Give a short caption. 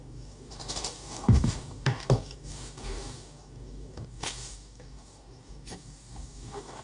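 Eating ice cream with a metal spoon: scattered small clicks and scrapes of the spoon against the bowl, with soft wet mouth sounds.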